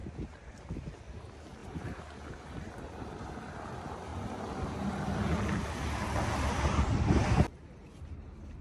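A vintage-style open car drives past, its engine and tyres growing louder over a few seconds to the loudest point about seven seconds in, where the sound cuts off suddenly. Wind noise on the microphone.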